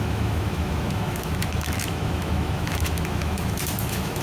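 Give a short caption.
Water at a rolling boil in a stainless steel pot, bubbling steadily, with bursts of crackling.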